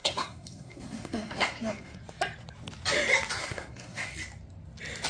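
A girl's short coughs and laughs with her hand over her mouth, along with a crinkly plastic snack wrapper rustling.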